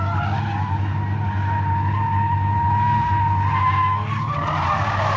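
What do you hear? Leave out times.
Mercedes-Benz S600 drifting, its rear tyres squealing in a long, wavering slide over the low run of its V12 engine.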